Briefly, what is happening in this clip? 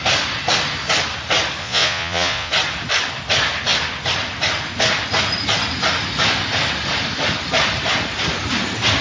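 Steam locomotive 3801, a NSW 38 class Pacific, working hard under load.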